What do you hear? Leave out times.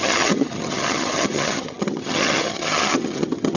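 Aerial fireworks display: shells bursting in quick succession, many sharp bangs over a continuous crackle from the glittering stars.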